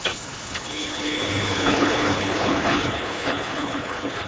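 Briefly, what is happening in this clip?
Bosch Logixx WFT2800 washer-dryer's drum motor whining steadily as it tumbles the wash load.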